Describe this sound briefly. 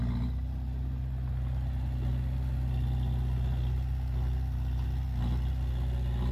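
Komatsu D20A crawler bulldozer's diesel engine running steadily under load as it pushes soil.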